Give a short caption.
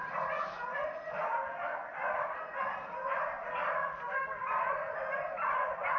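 A pack of rabbit-hunting dogs baying together in full chase, many overlapping barks and yips without a break: the sign that they are on a running rabbit's scent trail.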